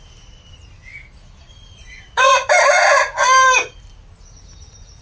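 A rooster crowing once, a loud crow about a second and a half long, starting about two and a half seconds in.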